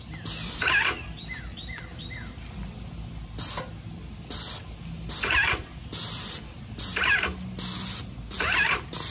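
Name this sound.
paint sprayer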